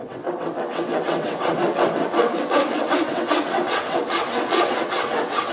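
A fine-toothed handsaw cutting wood by hand, in quick, even, regular strokes.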